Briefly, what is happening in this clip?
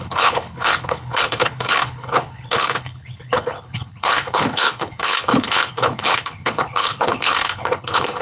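Ratchet wrench clicking in quick runs as the screws holding a plastic engine cover are turned in.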